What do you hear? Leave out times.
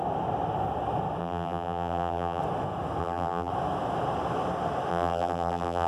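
Série 400 metro train running in through the tunnel into the station.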